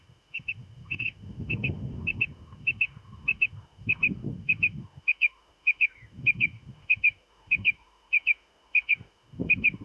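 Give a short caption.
Common quail calling.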